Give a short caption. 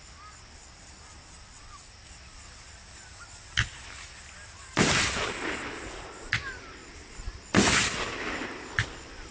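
Aerial fireworks shells bursting in a regular series.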